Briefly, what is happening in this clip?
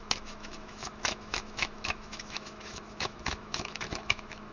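A deck of cards shuffled by hand.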